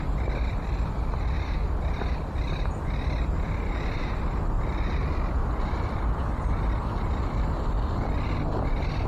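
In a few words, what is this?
animal call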